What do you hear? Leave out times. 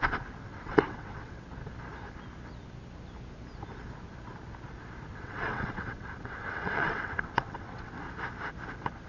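Close handling noise of fishing tackle.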